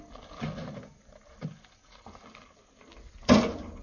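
Empty metal wheelbarrow rattling and knocking as it is pulled back off a gravel pile, then a loud metal clunk near the end as it is set down on the ground.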